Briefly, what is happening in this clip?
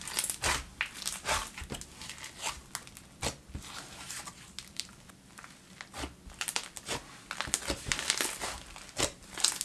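Fingers squishing, poking and stretching a thick blue cloud cream slime. It gives a steady run of small, irregular crackles and pops.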